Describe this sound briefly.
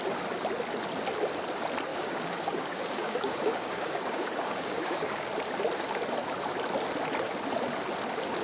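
Shallow mountain stream running over stones and pebbles.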